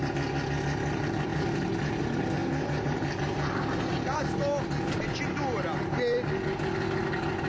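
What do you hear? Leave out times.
Audi TT's engine idling steadily, heard from inside its cabin.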